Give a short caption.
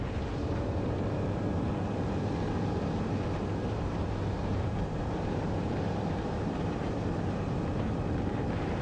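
Outboard-powered boat running at speed: a steady engine drone mixed with rushing wind and water.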